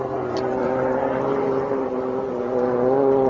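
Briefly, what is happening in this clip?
High-pressure drain jetting machine running steadily with a constant, even-pitched drone.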